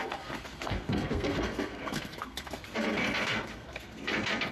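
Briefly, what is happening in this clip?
Steel cattle head catch and alley gates clanging and rattling as steers are caught and let through, with indistinct voices.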